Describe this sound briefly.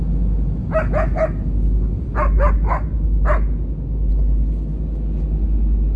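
German shepherd barking.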